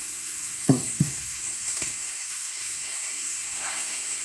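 Chopped onion sizzling steadily in olive oil in a stainless steel pot, with a couple of short knocks about half a second in.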